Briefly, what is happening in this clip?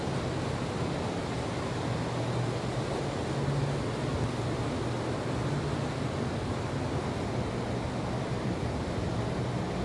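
Standard gauge tinplate model trains running on metal track: a steady rumble and hiss with a wavering low hum.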